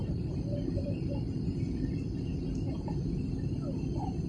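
Steady airliner cabin noise during descent: the low, even drone of the jet engines and the air rushing past the fuselage, heard from a window seat.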